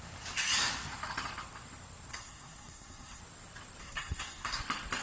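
Outdoor background noise: a steady low rumble under a steady high-pitched hiss. A brief loud rustle comes about half a second in, and a few light clicks near the end.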